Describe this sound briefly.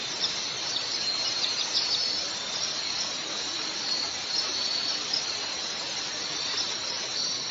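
Insects chirping in a steady high-pitched chorus that pulses in short, even repeats, over a constant hiss of moving water.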